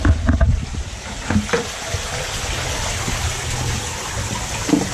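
Water pouring steadily from a pipe into a fish holding tank, an even splashing hiss. A few low knocks and thumps come near the start and again near the end.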